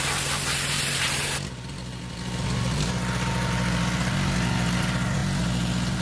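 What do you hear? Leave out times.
Gas-engine pressure washer running steadily, with the hiss of its water jet blasting a transmission case.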